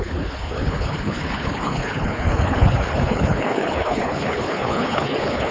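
Muddy groundwater gushing and bubbling up out of the ground in a steady rush: a sand boil from soil liquefaction after an earthquake. It cuts off suddenly near the end.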